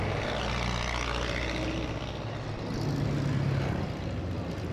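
Car engines driving past in street traffic: an old Willys jeep, then a lowered Volkswagen Brasília, with a steady low engine drone throughout.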